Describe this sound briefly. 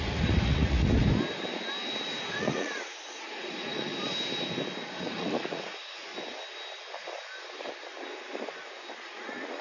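Airbus A380-800 taxiing, its four jet engines running at taxi power as a steady noise with a faint high whine.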